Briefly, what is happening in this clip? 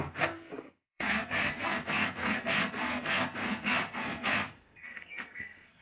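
Backsaw cutting across a small softwood block on a bench hook.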